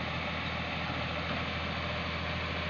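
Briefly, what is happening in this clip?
Isuzu Deca FVM 230 dump truck's diesel engine running steadily while the hydraulic hoist tips the loaded bed and soil slides out.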